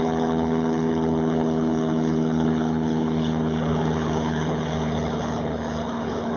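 Fieseler Fi 156 Storch's piston engine and propeller droning steadily as the aircraft flies low and slow overhead at minimum speed, fading slightly toward the end.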